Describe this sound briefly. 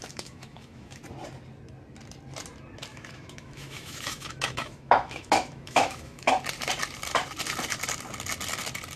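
Plastic seasoning sachets being crinkled and torn open over a pot of tomato sauce.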